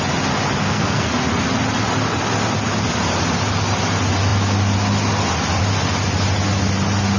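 Steady rushing hiss of rain and floodwater, with truck engines running as a low hum beneath it that grows stronger in the second half.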